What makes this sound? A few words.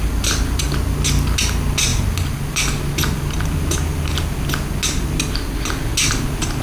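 drinking straw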